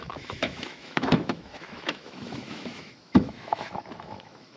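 Knocks, clicks and scraping as a carpet pad and kayak are handled on top of a van's roof, with one sharp knock a little over three seconds in.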